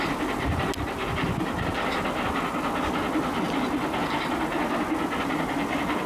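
Steam locomotive Scots Guardsman, an LMS Royal Scot class three-cylinder 4-6-0, working a train and chuffing its exhaust in quick, even beats.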